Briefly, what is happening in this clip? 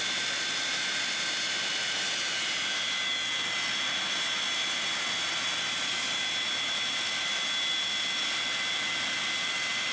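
Boeing 737-200's Pratt & Whitney JT8D turbofan engines running steadily on the ground, a high whine of several held tones over a rushing hiss.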